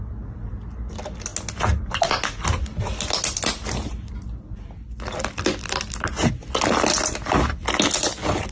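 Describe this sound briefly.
Hands squeezing and kneading slime, giving rapid sticky crackling and popping clicks.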